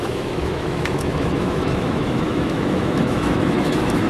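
Car moving at low speed: steady engine and road rumble.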